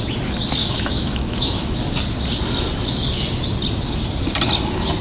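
Steady low outdoor background noise with faint, wavering bird chirps, and a few faint clicks of fishing pliers working a deep-set hook out of a bass's mouth.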